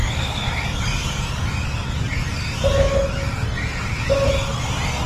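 Kyosho Mini-Z Euro Truck RC cars racing, their small electric motors whining up and down in pitch as they speed up and slow for the corners. A timing-system lap beep sounds about two and a half seconds in and again a second and a half later, over a steady low rumble.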